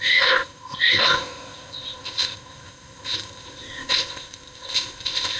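Passion fruit vine leaves rustling in a few short bursts, the two strongest near the start, then fainter scattered rustles as the phone moves through the foliage.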